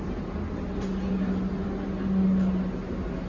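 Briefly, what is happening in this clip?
Tram running along its rails.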